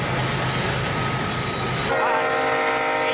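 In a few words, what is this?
train horn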